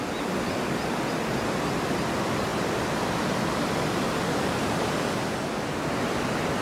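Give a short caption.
Steady rushing of water and rain: an even hiss of river flow and falling rain, dipping slightly a few times.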